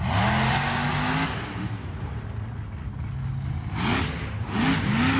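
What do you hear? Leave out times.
Rock-racing off-road buggy engine revved hard again and again, its pitch climbing with each stab of throttle and falling back.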